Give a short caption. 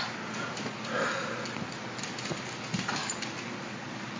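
Small Chihuahua-Pomeranian mix dog close to the microphone.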